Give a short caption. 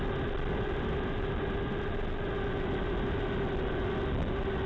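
Motors and four-bladed props of a 2.5-inch FPV quad with Xing 1404 4500kv motors, heard through the video transmitter's built-in microphone: a loud, steady buzz with a steady whine.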